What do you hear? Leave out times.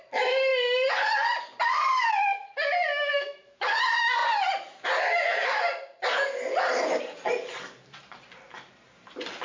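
Small white dog in a cone muzzle crying out over and over.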